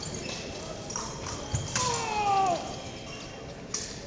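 Fencers' footwork on the strip in an echoing gym: a few sharp foot knocks and stamps. About two seconds in there is a drawn-out tone that falls in pitch, likely a shoe squeak or a call.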